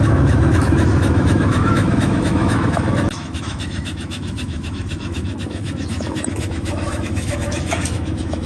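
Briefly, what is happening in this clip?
A corgi panting quickly and steadily close to the microphone, as a dog does to cool off on a hot day.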